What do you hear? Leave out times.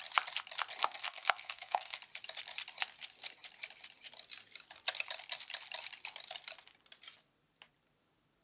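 Small wire whisk clicking and rattling rapidly against a glass bowl as it stirs a thin liquid filling, in two long spells. In the short break between them comes a sharp clink or two.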